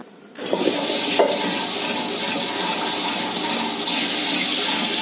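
Table-top wet grinder running: its stone roller turns in the steel drum, grinding soaked urad dal with water into idli batter. A steady churning whir starts about half a second in.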